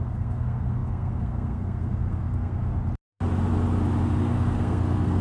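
Steady low engine drone with a few fixed low tones under outdoor traffic-like noise. It cuts out for a split second about three seconds in, then carries on slightly louder.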